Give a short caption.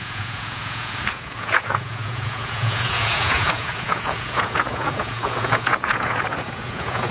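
Motorcycle engine running while riding, a steady low hum, with wind buffeting the phone's microphone in gusts.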